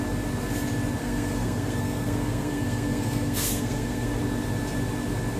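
Steady mechanical room hum with a constant whine, and a short marker stroke on a whiteboard about three and a half seconds in.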